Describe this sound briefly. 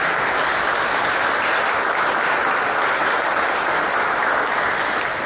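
Audience applauding.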